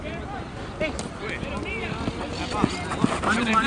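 Indistinct shouts and calls from several players on a football pitch, growing louder toward the end, with a few sharp knocks of the ball being kicked.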